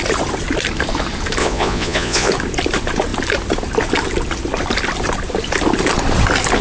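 Lake water lapping and trickling at the bank, with scattered light clicks and ticks.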